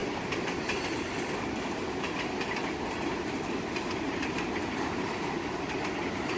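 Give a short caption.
Freight cars rolling steadily past on the rails, their wheels clattering over the track joints.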